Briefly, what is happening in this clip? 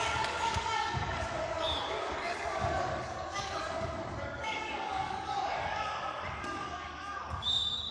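A basketball dribbled on a hardwood gym floor, its bounces ringing in a large hall.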